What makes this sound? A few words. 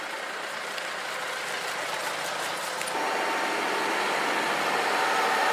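tractor engine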